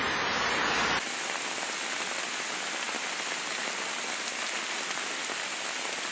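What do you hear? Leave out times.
Steady hiss of heavy rain falling.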